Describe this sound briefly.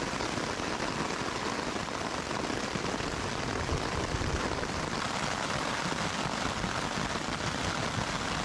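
Heavy thunderstorm rain falling steadily, with gusting wind buffeting underneath.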